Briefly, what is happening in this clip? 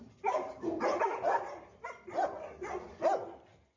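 Boerboels (South African mastiffs) barking over and over in quick runs, with short pauses between the runs.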